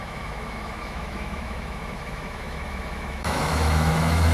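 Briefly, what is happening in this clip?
SWEG Regio-Shuttle diesel railcars running close by: a loud engine drone with a high whine that glides in pitch.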